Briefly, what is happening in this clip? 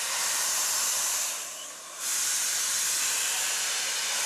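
Metre-gauge steam locomotive moving off with its cylinder drain cocks open: a loud steam hiss broken by short gaps that come closer together as it gathers speed.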